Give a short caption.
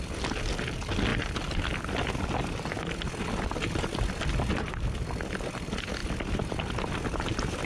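Mountain bike rolling downhill over a loose rocky track: continuous crunch of tyres on stones with many small clicks and rattles from the bike, and wind rumbling on the microphone.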